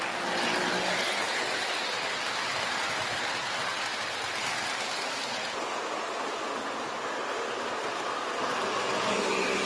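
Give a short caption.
Lionel 2350 EP5 postwar O-gauge locomotive running laps on three-rail track, pulling freight cars: a continuous whir of the motor and wheels rolling on the steel rails. It grows louder and fainter a few times as the train comes past and moves away.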